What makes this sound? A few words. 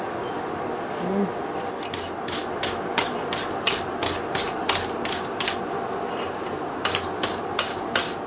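wire brush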